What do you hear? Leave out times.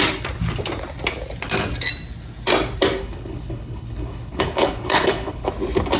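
Hand tools working the bolts of a motorcycle's plastic lower fairing: scattered clicks and knocks.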